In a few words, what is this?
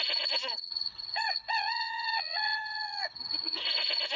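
rooster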